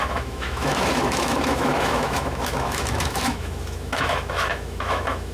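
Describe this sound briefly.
Vanilla wafer cookies being dropped and set into a plastic mixing bowl, making many light clicks and taps.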